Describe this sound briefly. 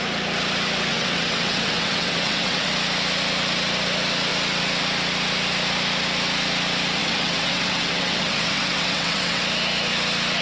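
Pressure washer running steadily, its motor's hum under the loud hiss of the high-pressure jet spraying onto concrete.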